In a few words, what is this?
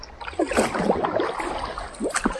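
kayak paddling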